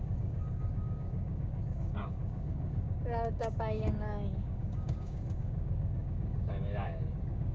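Truck's diesel engine running at low speed, a steady low drone heard from inside the cab.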